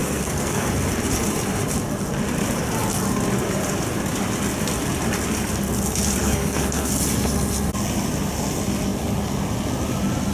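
Steady, faint hiss of outdoor background noise, with a faint whine that dips and rises again near the end.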